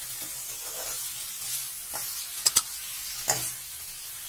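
Thick grated-pumpkin barfi mixture being stirred and scraped with a steel spoon in a hot metal pan, cooked down to halwa thickness. A steady sizzle and scrape runs through, with a few sharp clicks of the spoon against the pan, two close together a little under three seconds in, one at about three and a half seconds and one near the end.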